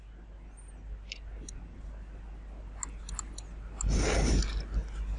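Computer mouse buttons clicking, a handful of separate sharp clicks, with a short rush of noise about four seconds in.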